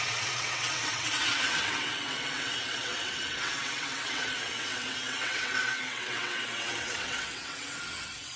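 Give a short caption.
Hand-held angle grinder working on a steel car frame, a steady scratchy rasp.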